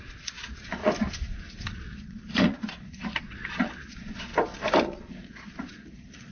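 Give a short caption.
Loose starter motor being worked by hand through a tight space, knocking and clunking irregularly against the surrounding metal, with a few light scrapes between the knocks.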